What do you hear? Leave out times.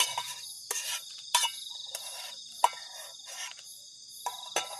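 Crickets chirring in a steady, pulsing chorus.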